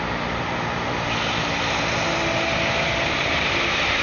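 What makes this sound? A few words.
jet engine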